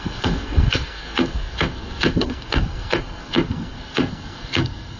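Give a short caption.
A large knife chopping down the sides of a birch spoon blank held upright.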